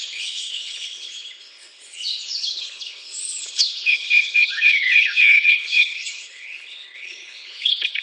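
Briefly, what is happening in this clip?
Several songbirds singing at once, their songs and chirps overlapping.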